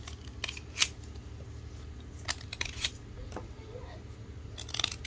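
A curved steel blade (da) whittling a bamboo sliver to a point: several short, sharp cutting strokes at irregular intervals, the loudest about a second in and at the very end.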